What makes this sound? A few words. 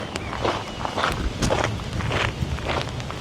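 footsteps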